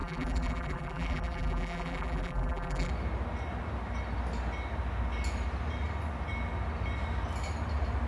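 Approaching diesel locomotive with a steady, heavy low engine rumble, with a few sharp short clicks every second or two.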